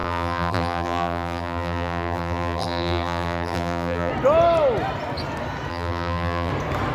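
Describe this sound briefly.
Din of a volleyball game in a large hall: steady crowd chatter with scattered ball hits and shoe squeaks on the court floor.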